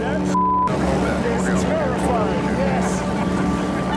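A short censor bleep, one steady beep covering a word about half a second in, over talk, with a steady low mechanical drone underneath throughout.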